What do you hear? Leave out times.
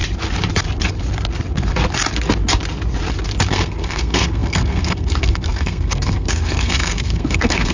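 Foil Pokémon booster pack wrappers crinkling and rustling as the packs are slid out of their cardboard sleeves and dropped and stacked on a table, with scattered light taps and clicks.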